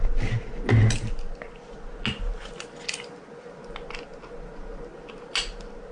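Small metal clicks and clinks of an adjustable wrench being fitted onto the clicker nut of a brass fishing-reel side plate, with a louder knock about a second in.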